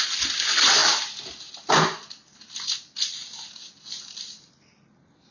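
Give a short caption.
Baking paper being pulled from its box and crinkled.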